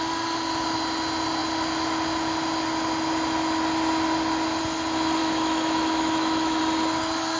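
DeWalt cordless drill running at a steady speed with a long 1/4-inch bit, a constant whine that doesn't change pitch. The bit is down inside a prosthetic socket and is too short to reach the lock.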